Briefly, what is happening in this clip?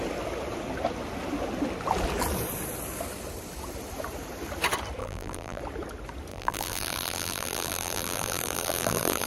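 Seawater washing and splashing against a sea embankment.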